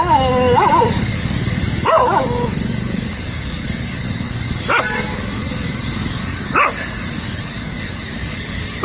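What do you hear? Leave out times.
Two female street dogs squaring off in a fight.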